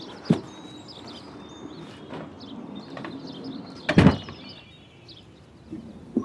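A front door being pulled shut with a loud thud about four seconds in, after a sharper knock about half a second in, while small birds chirp throughout.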